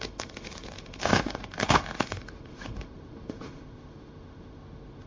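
Foil wrapper of a trading-card pack being torn open and crinkled by hand, a dense crackle that dies down about two and a half seconds in, leaving faint rustle of cards being handled.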